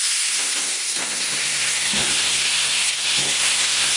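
Chicken breasts and sliced vegetables sizzling on a hot barbecue hotplate: a steady frying hiss.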